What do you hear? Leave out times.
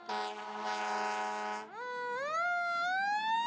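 Fire engines responding, blowing several long blasts on their deep air horns over a siren whose wail rises and falls slowly, with a few short upward blips.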